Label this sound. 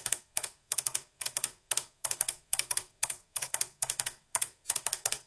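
keyboard switch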